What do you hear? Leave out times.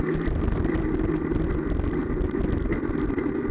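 Steady rumbling road and wind noise of riding, picked up by a camera mounted on the handlebars.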